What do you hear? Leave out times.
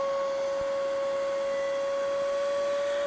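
Electric air pump on its deflate setting, drawing air out of an inflatable boat with a steady whine.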